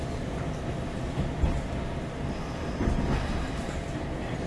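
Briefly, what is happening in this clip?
Hanshin Electric Railway limited express train running at speed, heard from inside the passenger car: a steady low rumble of wheels on the track with a faint steady hum and a few brief knocks.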